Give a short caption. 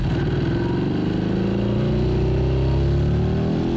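Ducati Scrambler Desert Sled's air-cooled 803 cc L-twin through a full Termignoni exhaust, heard close to the muffler while riding. The engine pulls up through the revs again and again, its pitch rising in each gear and dropping sharply at each shift or throttle-off, over road and wind noise.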